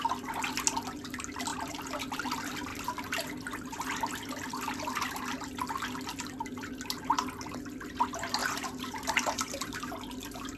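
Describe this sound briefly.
Steady, irregular trickling of water over a low steady hum.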